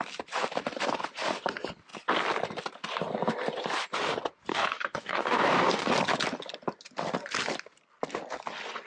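Footsteps crunching through fresh snow, an uneven run of crunches and scuffs that grows loudest about five to six seconds in.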